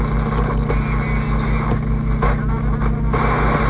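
Jesan PRO8000 CB radio's loudspeaker giving off static hiss on receive while the channel knob is turned, with a few short clicks; the hiss drops out briefly twice in the second half.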